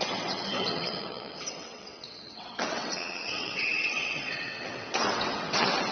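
Badminton rackets striking the shuttlecock in a rally, sharp cracks a second or two apart, ringing on in the hall's echo.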